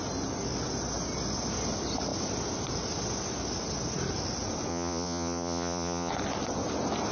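Steady high-pitched chorus of insects chirring, with a few faint ticks.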